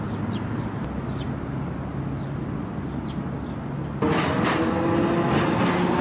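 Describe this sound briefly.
Steady street-and-river ambience with short high chirps.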